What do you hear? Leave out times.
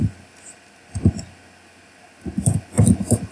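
Computer keyboard typing.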